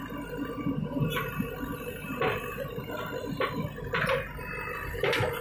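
JCB 3DX backhoe loader's diesel engine and hydraulics running steadily with a whining hum as the bucket dumps soil into a tractor trolley, with about six sharp knocks roughly a second apart.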